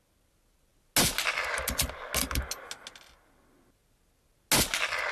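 Two .22LR rifle shots from a Tikka T1X firing Remington Yellow Jacket hypervelocity rounds, about three and a half seconds apart, one about a second in and one near the end. Each sharp crack is followed by a short run of clicks and rings on for a couple of seconds.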